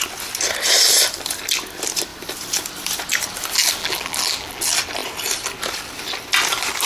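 Close-miked crunching and chewing of a mouthful of Thai pounded cucumber salad, coming in several crisp bursts, with lettuce leaves crackling as they are torn near the end.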